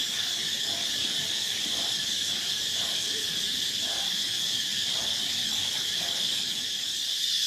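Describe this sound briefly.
Loud, steady, high-pitched chorus of tropical jungle insects at dusk, a continuous drone with no letup. A stereo plays faintly underneath for most of it.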